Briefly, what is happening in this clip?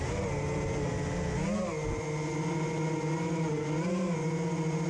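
The brushless motors and propellers of an Armattan Chameleon FPV quadcopter (Cobra 2205 2500KV motors), heard from the craft itself.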